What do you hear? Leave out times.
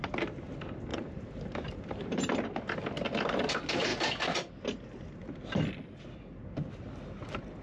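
Hands moving gear on a boat deck around a wooden hatch.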